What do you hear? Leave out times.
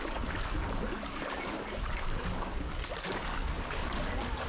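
Water splashing and sloshing as someone wades through shallow seawater, with wind rumbling on the microphone.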